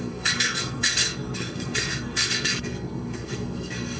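Short, irregular metal scrapes and clinks from a bicycle's threaded headset as the locknut and washer are worked loose on the steering tube, about eight in four seconds.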